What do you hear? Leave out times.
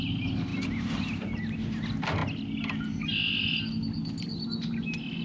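Songbirds chirping and singing in short trilled phrases, over a steady low hum.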